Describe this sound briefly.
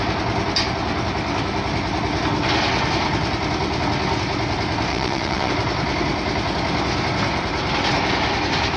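Concrete mixer-with-lift machine's engine running steadily at constant speed.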